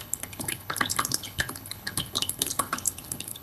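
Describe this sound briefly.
Water dripping from a papermaking screen frame lifted out of a tub of egg-carton pulp slurry.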